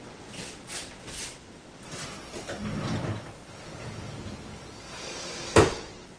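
Wooden kitchen cabinet door opened and handled, with soft clicks and rustles, ending in one sharp knock near the end as the door shuts.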